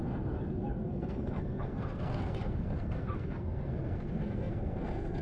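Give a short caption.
Boomerang shuttle roller coaster heard from on board: a loud, steady rush of wind and train noise as it runs the course.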